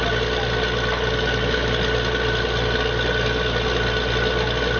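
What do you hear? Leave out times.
Borewell drilling rig running steadily: a continuous engine drone with a steady whine over it, unchanging throughout.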